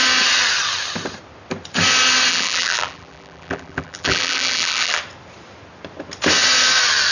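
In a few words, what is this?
electric screwdriver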